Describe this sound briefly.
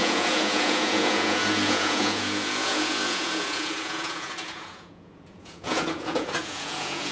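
Electric sheet metal shears running as they cut along a marked line on a section of single-wall stove pipe: a steady motor hum with the grind of the cut metal.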